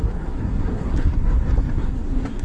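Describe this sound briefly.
Mountain bike riding along a dirt trail: tyre noise on the dirt with frequent sharp knocks and rattles from the bike over the ground, and wind buffeting the action camera's microphone.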